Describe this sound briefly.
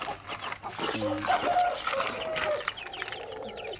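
Aseel country chickens in a brooding pen: a brood of chicks peeping in quick, high, repeated calls, with a hen's lower clucks breaking in now and then.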